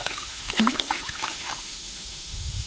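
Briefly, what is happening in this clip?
A hooked fish splashing and thrashing at the water's surface as it jumps beside the kayak.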